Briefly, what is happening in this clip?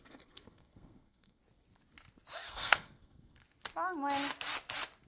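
Electric drill driving out screws from cabinet hardware.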